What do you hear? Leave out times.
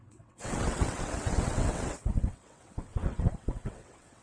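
Kangkong (water spinach) dropped into hot oil in a steel pan.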